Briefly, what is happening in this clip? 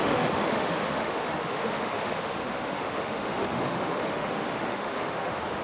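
Ocean surf: waves washing and breaking in a steady rush.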